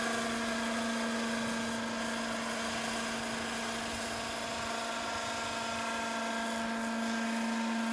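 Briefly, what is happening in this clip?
Radio-controlled scale Eurocopter EC-120B model helicopter running in flight, its engine and rotors making a steady high whine.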